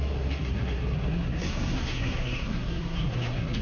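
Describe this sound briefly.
Cabin noise aboard a moving MAN NG272 articulated city bus.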